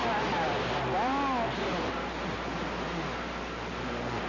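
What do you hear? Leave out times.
CB radio receiver hissing with static and band noise.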